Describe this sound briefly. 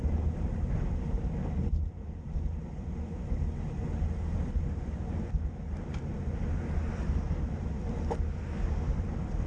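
Wind buffeting the microphone of a bicycle-mounted GoPro while riding, a steady low rumble, with road noise from the tyres on wet tarmac and a few faint ticks.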